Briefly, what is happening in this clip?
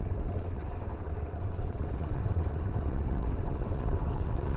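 Motorcycle engine running at a fairly even pace with a few wavering tones in its note, over a constant low rumble.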